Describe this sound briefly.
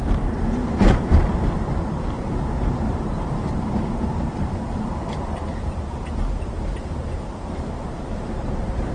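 A car driving on a road: a steady rumble of tyres and engine, with a few sharp knocks along the way.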